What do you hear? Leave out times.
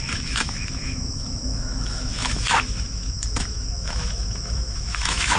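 Insects droning steadily at a high pitch.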